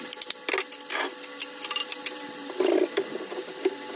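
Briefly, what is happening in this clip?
Scattered light knocks and clicks of wooden strips and tools being handled during a cutting-board glue-up.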